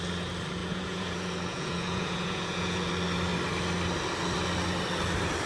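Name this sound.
tractor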